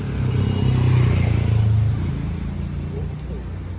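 Motor vehicle engine hum on a wet street, swelling about half a second in and fading over the next two seconds, over a steady hiss of traffic.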